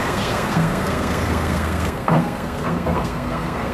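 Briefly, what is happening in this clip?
Excavators' diesel engines running steadily amid general site noise, a low drone under a wash of sound.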